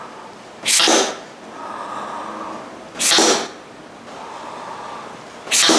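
Three forceful puffs of breath blown into a 15mm blowgun tube, each a short whoosh, about two and a half seconds apart, with quieter breaths drawn in between.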